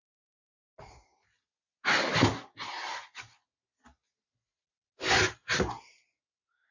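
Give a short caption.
Cardboard box and molded pulp can trays scraping and knocking as the trays of cans are worked out of the box, in a handful of short bursts.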